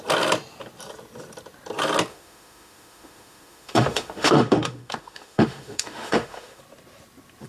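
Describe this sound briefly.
Rotary telephone dial being wound and released.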